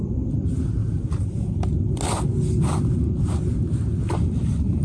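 A shovel scraping and cutting into grassy soil: a handful of short crunches and scrapes, the loudest just past two seconds in, over a steady low rumble.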